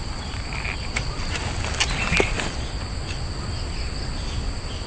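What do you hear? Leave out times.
Steady high-pitched drone of insects in riverside vegetation, with short chirps now and then and a few faint clicks or rustles.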